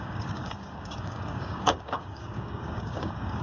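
Two sharp clicks about two seconds in, a moment apart, as an SUV's rear liftgate latch releases and the hatch opens. Under them runs a steady low drone of traffic from a nearby highway.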